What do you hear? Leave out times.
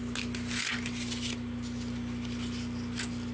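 Plastic DVD case and its paper insert being handled.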